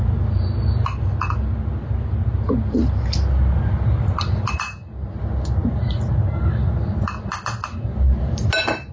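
Wooden spoon knocking against a Thermomix's steel bowl and a ceramic mug while broth is spooned out and poured: scattered clinks and taps, with a cluster of sharper, briefly ringing clinks near the end. A steady low hum runs underneath.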